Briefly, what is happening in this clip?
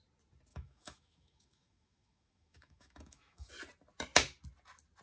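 Hands working planner pages, washi tape and a steel ruler: scattered paper rustles and short taps.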